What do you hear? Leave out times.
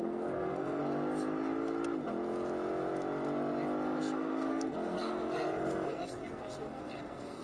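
In-cabin sound of a Lexus LC500's 5.0-litre V8 on track. It starts high as the car brakes and shifts down.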